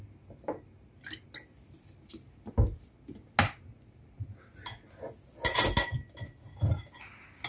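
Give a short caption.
Metal spoon stirring a seasoning sauce in a ceramic bowl, with scattered light clinks and taps.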